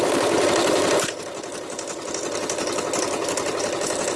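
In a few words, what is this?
sewing machine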